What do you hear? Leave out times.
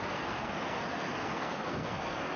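Rushing snowmelt mountain stream: a steady, loud rush of white water tumbling over rocks.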